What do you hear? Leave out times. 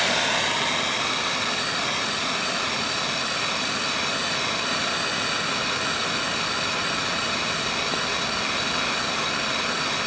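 Gas torch flame hissing steadily as it heats a carbon rod to melt brazing alloy.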